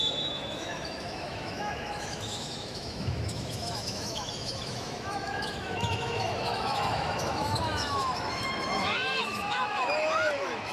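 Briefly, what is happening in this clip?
Basketball being dribbled on a hardwood gym court.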